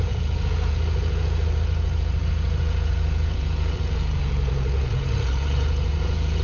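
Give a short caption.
Zenith STOL 750's piston engine and propeller running at low power as the plane taxis on grass.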